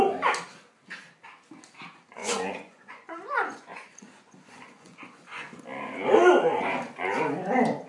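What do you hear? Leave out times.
Two dogs play-fighting, giving howl-like yowls and barks in repeated bursts.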